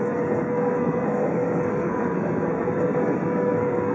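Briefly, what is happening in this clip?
Airbus A320 cabin noise on final approach: a steady rush of airflow and engine noise with a steady hum running under it.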